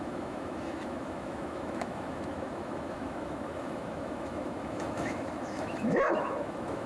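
A dog gives a single short, sharp bark or yelp near the end, over a steady rushing background noise.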